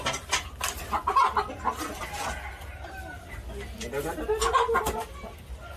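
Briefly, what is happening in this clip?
Gamecocks clucking in their coop, with a few sharp knocks and rustles from sacking and netting being handled.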